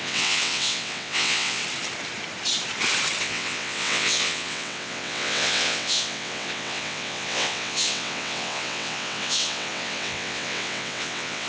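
Cut leafy fodder branches rustling in short bursts, about nine in all, as they are packed into a tumpline load, over a steady rushing noise.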